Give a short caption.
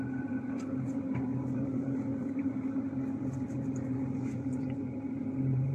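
Steady low mechanical hum, like a kitchen machine running.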